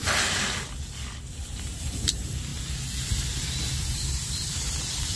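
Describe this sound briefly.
Irrigation valve opened by hand at the valve box.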